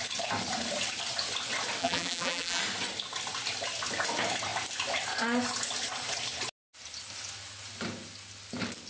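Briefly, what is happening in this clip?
Water running steadily from a tap into a sink, with faint voices in the background.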